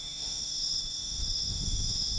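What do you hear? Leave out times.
Crickets trilling continuously, a high steady shrill with a fast pulsing texture, over a low background hiss.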